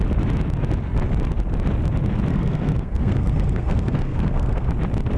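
Wind buffeting the microphone: a loud, continuous low rushing noise that fluctuates unevenly.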